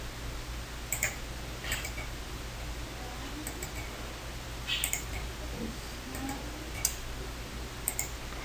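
Computer mouse clicking about seven times at uneven intervals, sometimes two in quick succession, as menu options are opened and unticked, over a faint steady low hum.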